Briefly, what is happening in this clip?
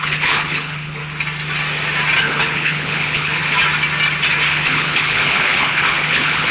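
Twin-shaft scrap metal shredder running under load, a steady low hum from its drive beneath repeated cracking and clattering as the cutter discs tear into scrap metal.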